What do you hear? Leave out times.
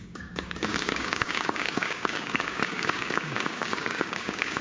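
The last notes of a grand piano fade out.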